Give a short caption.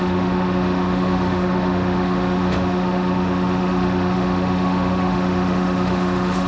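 A 1953 Detroit Diesel two-stroke power unit running steadily at constant speed, driving the sawmill. A few faint knocks sound over it.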